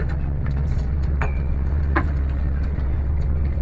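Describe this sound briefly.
A fishing boat's engine running with a steady low hum. Scattered sharp knocks and clicks on deck break over it.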